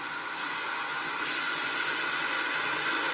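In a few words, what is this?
steam locomotive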